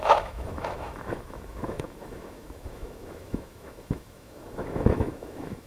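Irregular scuffs, rustles and knocks of someone moving on foot over a leafy dirt slope while handling the camera. The loudest come just after the start and again about five seconds in.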